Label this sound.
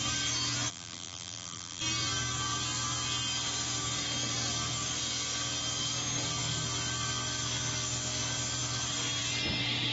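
table saw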